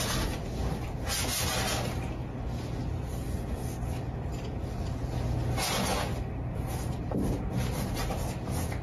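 Paintbrush strokes on stretched canvas: three short scratchy swishes, two close together at the start and one about five and a half seconds in, over a low steady hum, with a soft bump shortly after the last stroke.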